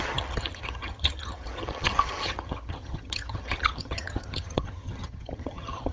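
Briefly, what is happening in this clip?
Close-miked eating.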